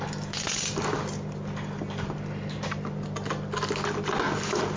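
Cutter knife clicking and slicing into a thin clear plastic bag, with the plastic crinkling; a handful of sharp clicks, the loudest about half a second in and again near the end, over a faint steady hum.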